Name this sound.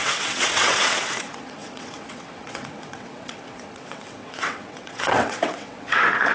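plastic bag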